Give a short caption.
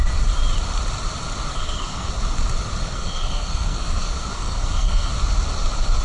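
Wind buffeting the nest camera's microphone in a low, uneven rumble.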